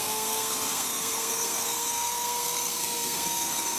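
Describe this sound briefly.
Align T-Rex 450 Pro electric RC helicopter spooling up.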